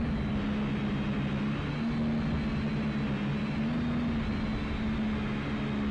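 Syma X5C quadcopter's four small brushed motors and propellers whining steadily right at the onboard camera's microphone, the pitch stepping slightly up and down as the throttle changes.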